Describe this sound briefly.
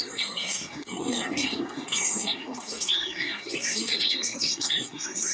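A flock of small songbirds chirping over one another.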